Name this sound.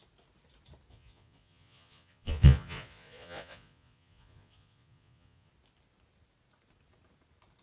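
clothes iron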